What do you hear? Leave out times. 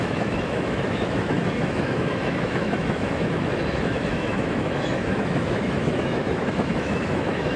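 Freight train cars, tank cars and boxcars, rolling past close by with a steady, loud clatter of steel wheels on rail.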